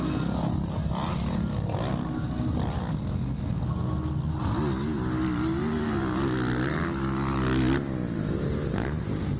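Motocross motorcycle engines revving, their pitch rising and falling again and again for a few seconds as the bikes go by about halfway through, then dropping away suddenly. A steady low rumble runs underneath.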